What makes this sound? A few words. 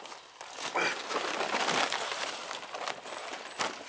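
plastic tarp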